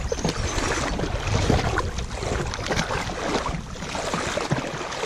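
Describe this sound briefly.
Water splashing and sloshing irregularly as a golden retriever wades through shallow water.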